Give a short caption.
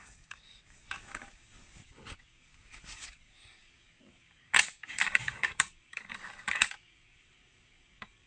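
Winchester Model 70 push-feed bolt action being worked by hand: sharp metallic clicks and short sliding clacks as the bolt is lifted, drawn back and pushed home again, in several bursts with short pauses.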